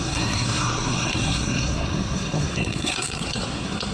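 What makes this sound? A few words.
RC crawler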